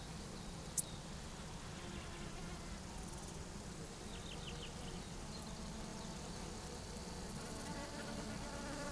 I placed the microphones in low bushes, 30 cm. Altitude 1548 m.
Lom Uši Pro, MixPreII